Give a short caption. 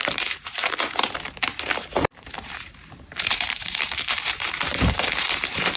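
Blocks of gym chalk being crushed.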